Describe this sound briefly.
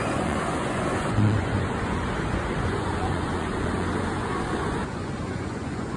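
Shallow river rushing over rocks and rapids: a steady, even rush of flowing water. The sound changes abruptly several times as short clips are cut together.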